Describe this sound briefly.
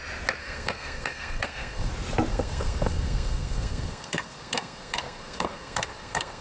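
A hatchet knocking on a wooden pole frame as it is fitted together.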